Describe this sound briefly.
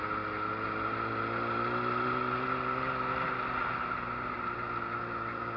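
Street motorcycle engine running under way on a climb.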